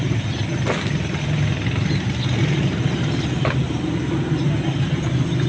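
A steady low engine rumble, with a couple of faint clicks.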